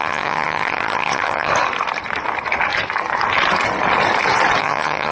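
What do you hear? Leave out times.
Loose shale scree scraping and clattering under a person sliding down the slope on his backside.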